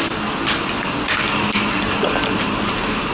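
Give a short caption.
Cutlery clicking and tapping at a table.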